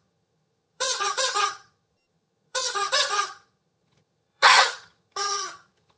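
A dog's squeaky toy being squeezed in five bursts. The first three bursts are quick runs of three or four short squeaks, each run about a second and a half apart. The last two are single, longer squeaks close together near the end.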